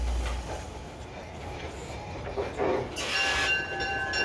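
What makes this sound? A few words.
steam locomotive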